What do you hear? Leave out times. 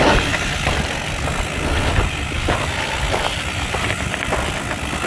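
Single-speed downhill mountain bike moving slowly uphill on a dirt trail: tyres crunching over loose dirt, with a steady run of small clicks and rattles from the bike.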